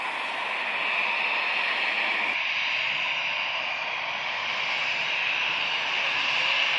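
Airbus A330-900neo's Rolls-Royce Trent 7000 turbofans running at low power as the airliner slows and turns off the runway after landing, a steady rushing hiss.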